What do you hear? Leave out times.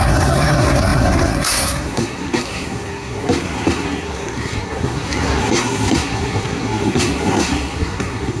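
HO-scale model train running on its track, the wheels clicking rapidly over rail joints and fading out.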